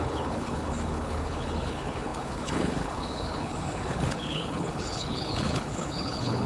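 Garden ambience: a low steady hum under scattered short, high bird chirps and a few light clicks. The hum grows louder over the last second or two.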